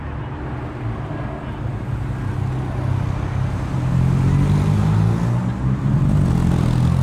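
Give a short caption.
Race-convoy motor vehicles passing on the road.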